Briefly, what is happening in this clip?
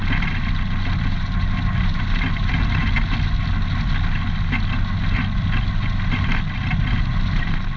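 ATV engine running at a steady cruising speed, with its tyres rolling over a gravel road.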